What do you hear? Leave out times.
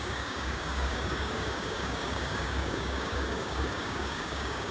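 Water rushing and churning past the hull of a moving ferry, a steady hiss, with wind buffeting the microphone in an uneven low rumble.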